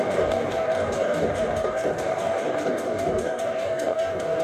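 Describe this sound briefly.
Electric domestic sewing machine stitching forward through thick multicam pouch fabric: a steady motor hum with fast, even needle ticks.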